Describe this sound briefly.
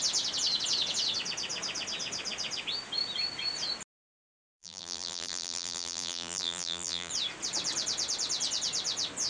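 Caged canaries singing almost without pause.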